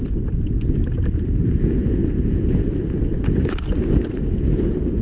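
Heavy low rumble of wind buffeting the camera's microphone on a fast mountain-bike descent over gravel. Scattered clicks and rattles come from the tyres on loose stones and the bike's parts. The sound cuts off suddenly at the end.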